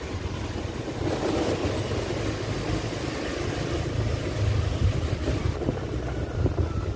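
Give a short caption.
Motorbike engine running steadily while riding, with wind rumbling on the microphone and other motorbikes in the traffic around.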